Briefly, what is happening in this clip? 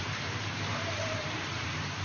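Meat-boiling water being poured from a pot into a hot aluminium karahi of frying mutton and tomatoes: a steady splashing hiss over the sizzle.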